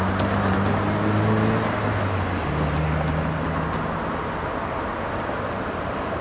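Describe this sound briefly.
Steady outdoor traffic noise.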